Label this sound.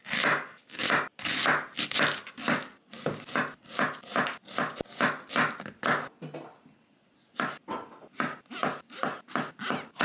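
knife chopping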